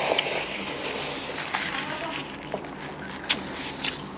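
Two people eating rice mixed with tinned fish curry by hand: wet squelching of the curry-soaked rice, with chewing and a few sharp mouth clicks.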